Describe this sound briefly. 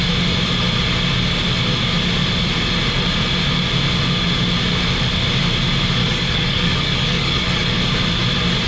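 SportCruiser light aircraft's Rotax 912 engine and propeller droning steadily at constant power in flight, a low hum with a steady high tone over it.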